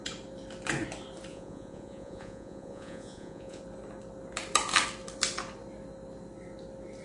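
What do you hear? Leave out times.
Crab leg shells cracking and snapping as they are bitten and pulled apart by hand, in a few sharp bursts with small clicks between.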